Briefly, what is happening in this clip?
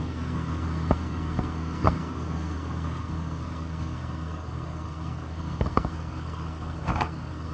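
Steady drone of the Aero Commander L-26B's twin piston engines in cruise, heard from inside the cockpit, with a few short sharp clicks scattered through it.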